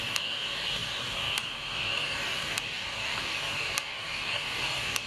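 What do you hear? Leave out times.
TIG welding arc hissing and buzzing while the Fronius Dynamic Wire system feeds the filler wire automatically.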